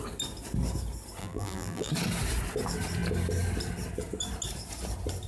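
Marker pen writing on a whiteboard: faint scratching strokes and small taps, in short irregular spurts.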